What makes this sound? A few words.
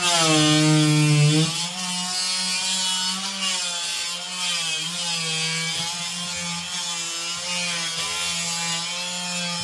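oscillating multi-tool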